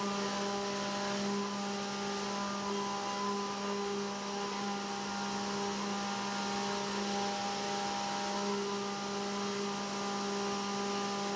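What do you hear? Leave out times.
CNC mill end mill cutting a pocket under flood coolant: a steady, loud pitched cutting tone over the hiss of the coolant spray.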